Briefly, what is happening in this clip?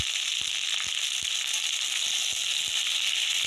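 Chopped taro stolons dropped into hot mustard oil in a kadai.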